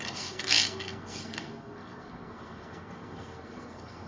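Handling noise from gloved hands working over damp skin with a disposable wipe: a handful of brief, scratchy rustles in the first second and a half, the loudest just before a second in, then only a steady low background hum.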